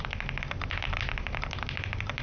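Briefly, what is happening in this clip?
Continuous fast typing on a Mammoth75 mechanical keyboard fitted with lubed and filmed Gateron Ink Black V2 linear switches on an aluminium plate, with CannonCaps keycaps. It is a dense, unbroken run of keystrokes.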